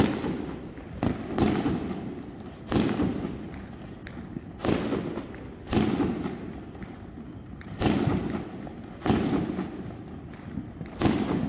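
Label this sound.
fireworks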